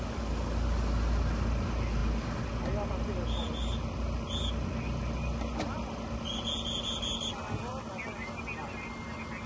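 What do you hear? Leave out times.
A vehicle engine idles steadily.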